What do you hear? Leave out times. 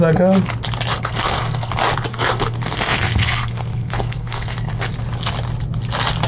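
Plastic trading-card pack wrappers crinkling and tearing as packs are ripped open, in irregular rustling spurts, while cards are handled and stacked. A steady low hum runs underneath.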